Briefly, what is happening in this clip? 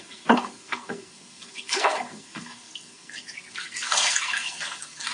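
Water splashing and dripping in a plastic tub in a kitchen sink as a hairless cat is rinsed of soap by hand.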